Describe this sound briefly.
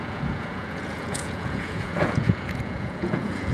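Steady rumble of a vehicle engine running.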